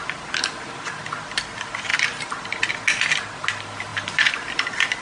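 Light, irregular plastic clicks and taps as a small toy car's plastic chassis, front axle and circuit board are handled. The sharpest clicks come a little past the middle.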